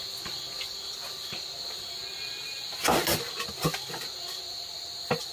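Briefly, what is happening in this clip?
Insects calling steadily in a high, even drone, with scattered light knocks and taps.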